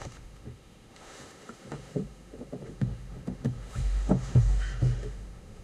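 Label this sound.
handling noise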